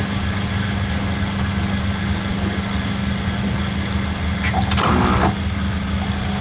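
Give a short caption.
A steady low droning hum with scattered sharp clicks and crackles.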